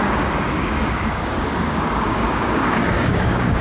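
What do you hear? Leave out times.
Road traffic passing one vehicle after another: lorries and cars each swell and fade with tyre noise, under the low hum of heavy diesel engines.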